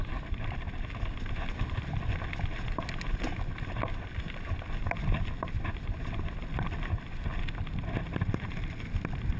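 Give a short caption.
Mountain bike riding down a rough gravel forest trail: a steady rumble of tyres on gravel with many sharp rattles and knocks from the bike jolting over bumps.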